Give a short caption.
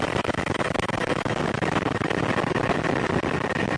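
Helicopter in flight heard from inside its open-sided cabin: a loud, steady wash of rotor and engine noise with a rapid pulsing beat and a steady high turbine whine.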